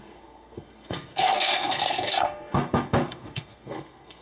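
Silica desiccant beads rattling as they are poured out of a cut-open aluminium drink can into an air-suspension compressor's dryer housing, a dense pour of about a second with a faint ring from the can. A few sharp clicks follow as the plastic dryer parts are handled.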